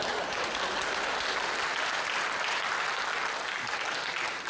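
Audience applauding. The clapping is loudest at the start and dies away toward the end.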